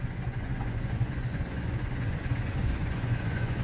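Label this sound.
traffic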